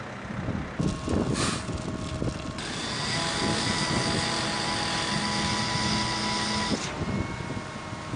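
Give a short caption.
Heavy diesel machinery at a concrete pour, from concrete trucks and a boom pump, running with knocks and clatter.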